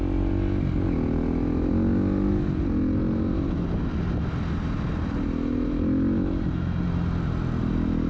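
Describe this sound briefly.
Dirt bike engine heard from on board: it idles.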